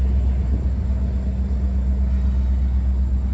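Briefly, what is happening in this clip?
BNSF diesel freight locomotive moving away, a steady low engine rumble with a constant hum over it.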